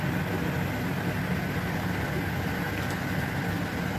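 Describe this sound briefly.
Steady low rumbling hum with a faint constant whine above it, even throughout.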